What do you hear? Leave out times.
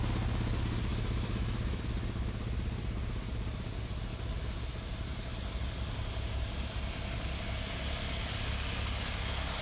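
A column of vintage farm tractors driving past one after another, their engines running in a steady low drone.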